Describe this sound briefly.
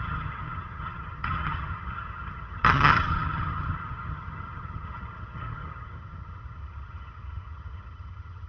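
Power station cooling towers being demolished.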